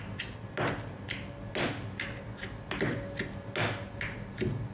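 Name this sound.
mortar and pestle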